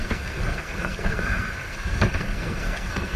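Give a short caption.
Kayak paddling on a river: short water splashes at irregular intervals over a steady rumble of wind on the microphone.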